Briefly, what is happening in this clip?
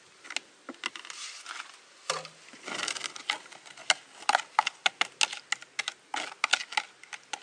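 Metal spoon clinking and scraping against a plastic bowl as a thin shrimp-paste and water mixture is stirred: rapid, irregular clicks.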